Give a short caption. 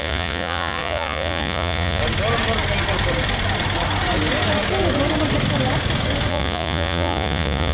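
Scattered voices of several people talking in the background over a steady low rumble of an idling bus engine.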